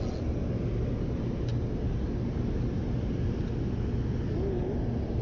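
Steady low rumble of water pouring through the open spillway gates of a dam and churning in the river below.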